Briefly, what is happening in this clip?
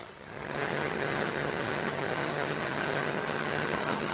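Subway train running: the steady rumble and rattle of the car.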